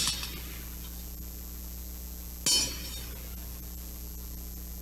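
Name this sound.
chalice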